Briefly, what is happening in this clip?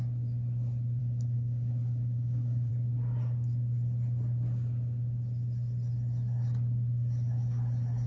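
Staedtler Mars Lumograph black graphite pencil scratching on paper in many short sketching strokes, over a steady low hum.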